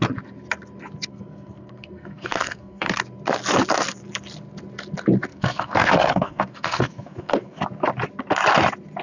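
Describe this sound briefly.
Hockey card packs being torn open and handled: wrappers and cardboard crinkling and crackling in irregular bursts, with sharp clicks between.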